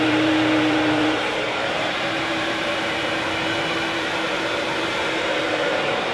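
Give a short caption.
Hand-held hair dryer running steadily, blowing onto a section of hair wound on a round brush.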